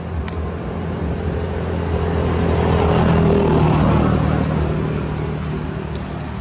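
A motor vehicle passing by: a steady engine hum with tyre noise that swells to its loudest about halfway through and then fades away.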